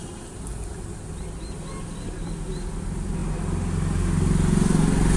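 Low rumble of a motor vehicle engine in the background, growing louder over the last two seconds, under a steady hiss.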